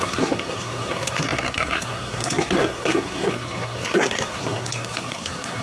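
Small clicks, taps and rubbing of hands handling the opened plastic-and-metal laptop power adapter, a few slightly louder knocks among them, over a faint steady hum.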